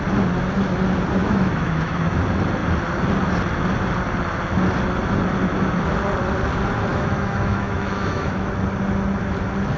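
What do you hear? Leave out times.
Multirotor drone's motors and propellers humming steadily, heard from the camera it carries.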